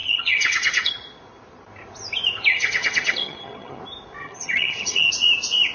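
A small songbird singing three short phrases, each a quick high note followed by a fast run of repeated chirps.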